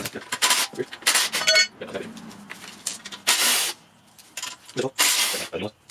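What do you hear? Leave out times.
Metal clinks and knocks from wrenches working the bolts and side plates of a motorcycle swing arm as it is taken off, with one ringing clink and a few short rasping scrapes.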